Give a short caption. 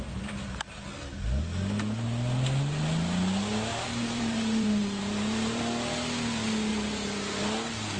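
Jeep Wrangler Rubicon engine revving hard under load in deep mud: a few short blips.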